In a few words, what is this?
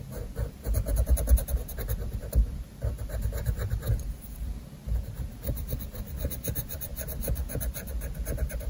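colored pencil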